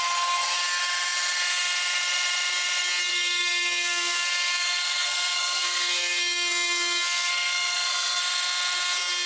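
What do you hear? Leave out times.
Oscillating multi-tool with a round saw blade running and cutting a lock mortise into a wooden door panel: a steady high buzzing whine that gets louder in spells as the blade is pressed into the cut.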